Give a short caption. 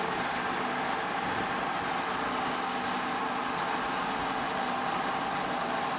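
Small animal-feed pellet production line running.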